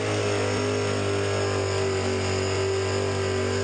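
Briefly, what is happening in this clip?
Burnout car's engine revved hard during a burnout, its tyres spinning in thick smoke.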